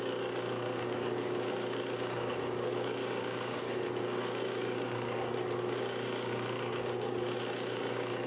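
Benchtop drill press running steadily, its motor humming while the bit is fed down into a wooden workpiece to drill holes.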